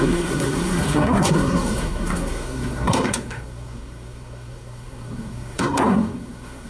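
Knocks and then two sharp metal clacks about five and a half seconds in, the loudest sounds here, from the hinged steel door of an elevator cab's emergency-phone cabinet being handled, over a steady low hum.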